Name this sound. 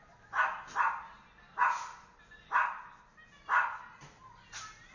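dog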